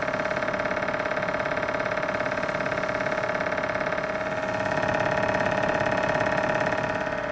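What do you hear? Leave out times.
Mechanical vibration shaker running with a steady machine hum and a strong whine.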